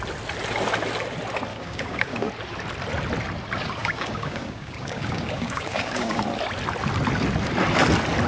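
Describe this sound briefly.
Water splashing and lapping against the hull of a small boat under way, with wind buffeting the microphone.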